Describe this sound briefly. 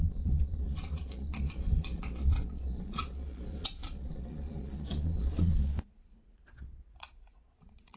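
Crickets chirping in a steady, even high pulse, over wind buffeting the microphone.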